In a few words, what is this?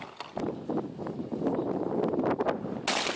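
shotgun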